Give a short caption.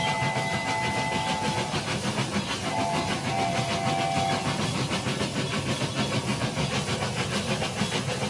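Rail King toy train running, with a steady hissing steam-chuff sound and a fast even ticking.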